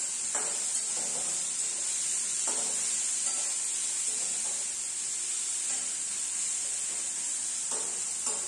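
Tomatoes frying in oil in a steel kadhai with a steady sizzle, while a metal spoon stirs them and now and then scrapes and knocks against the pan.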